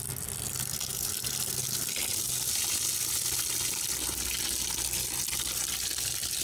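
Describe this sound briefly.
Water pouring steadily from a pipe into a plastic bucket of sesame seeds as they are washed, starting abruptly a moment in.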